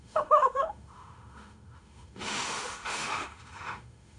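A woman blowing her nose hard into a tissue, a rushing blow in two pushes lasting about a second, starting about two and a half seconds in; her nose is running from the heat of the hot wings. About half a second in she gives a brief voiced sound, the loudest moment.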